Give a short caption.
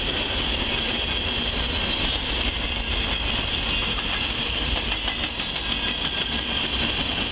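Freight train cars (covered hoppers and tank cars) rolling past close by: a steady rumble of steel wheels on rail with a constant high-pitched ring over it.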